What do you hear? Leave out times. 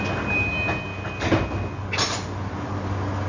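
Passenger sliding doors of a JR East E235-series train closing at a station stop.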